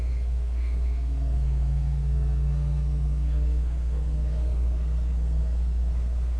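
A steady low hum, with fainter steady tones above it and no sudden sounds.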